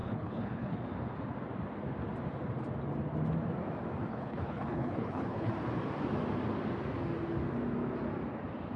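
Street traffic noise, with a car driving past about midway through, its engine and tyre noise swelling and then fading.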